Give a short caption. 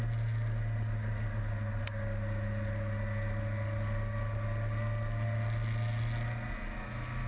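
Suzuki GSR750's inline-four engine under way at speed, heard from a mount on the bike.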